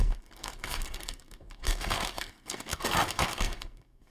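Plastic trading-card pack wrapper crinkling as it is handled, in a run of short rustles that stop about three and a half seconds in.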